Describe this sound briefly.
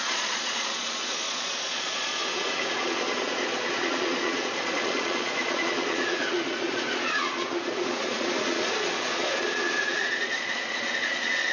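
A 15-inch bandsaw resaws a hardwood log into planks: the motor and blade run with a steady hiss of cutting, and a high, wavering whine comes from the blade in the wood for much of the cut.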